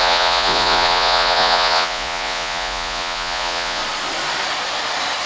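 Steady hiss that drops suddenly to a lower level about two seconds in, with a faint low hum underneath.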